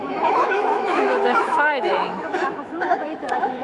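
Chatter of many overlapping voices, with one long falling call about halfway through.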